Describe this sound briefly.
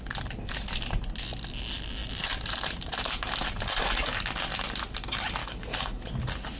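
Foil wrapper of a baseball card pack crinkling as it is torn open by hand.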